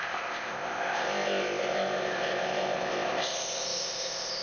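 Chevrolet Niva's four-cylinder engine revved at full throttle, its revs climbing over the first second and then held high. About three and a half seconds in a high-pitched squeal joins: the drive belt slipping with water on it.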